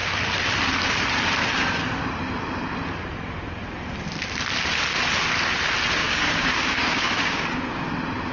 Skwer 1 Dywizji Pancernej WP, Warszawa, Pologne - Multimedialne Park Fontann (c)
Multimedialne Park Fontann (c), Warszawa
Poland, 17 August